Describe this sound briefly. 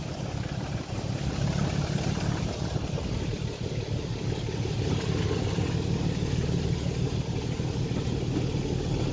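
Class 25 diesel locomotive D7612's Sulzer six-cylinder engine working steadily under power, heard from the train it is hauling, with the running noise of the train underneath.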